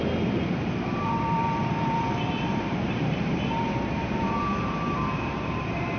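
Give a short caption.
Steady hum of a JR 205-series electric commuter train standing at the platform with its on-board machinery running, with thin high tones coming and going over it.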